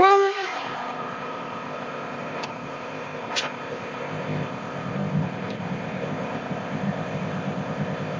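A train horn sounds one short blast, about a second long. It is followed by the steady hum and high whine of an electric locomotive, the ES64F4 freight engine, with a few sharp clicks.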